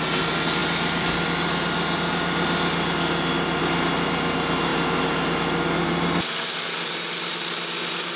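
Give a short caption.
Wood-Mizer LT35 portable band sawmill running steadily while sawing a white oak cant.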